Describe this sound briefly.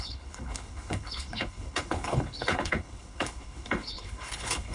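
A rubber handlebar grip, wetted with isopropyl alcohol, being twisted and worked onto a mountain-bike handlebar: a faint, irregular series of short squeaks and clicks.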